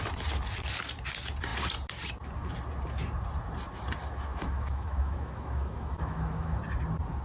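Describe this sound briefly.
Close-miked fingernail taps and clicks on a plastic ring-bound photocard binder, with plastic card sleeves rustling as its pages are flipped.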